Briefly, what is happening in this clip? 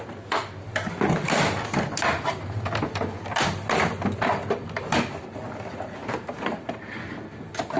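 Irregular plastic clicks, snaps and knocks from an HP LaserJet M1213 printer's casing as its side cover is unclipped and the printer is lifted and tipped over, with quieter stretches between the clusters of knocks.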